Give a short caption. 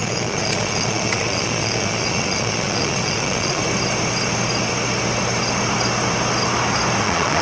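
Night-time crickets.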